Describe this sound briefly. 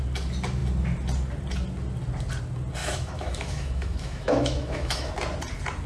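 Close-up eating sounds of stir-fried rice noodles being chewed, with scattered wet mouth clicks and chopsticks tapping on a ceramic bowl.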